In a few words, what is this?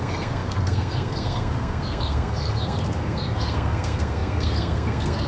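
birds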